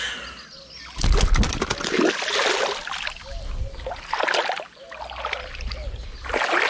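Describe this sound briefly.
Irregular splashing and sloshing of shallow, weedy water as a caught snakehead is handled.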